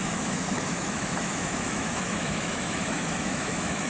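Steady rushing of a river flowing over a stony bed, an even wash of water noise.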